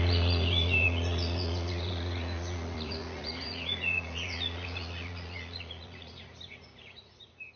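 Background track of birds chirping over a low steady drone, fading out gradually to silence about six and a half seconds in.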